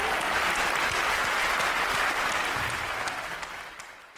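Concert audience applauding, a dense patter of many hands clapping that fades away steadily to nothing near the end.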